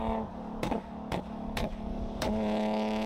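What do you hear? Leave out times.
Car engine droning at steady revs during a highway cruise.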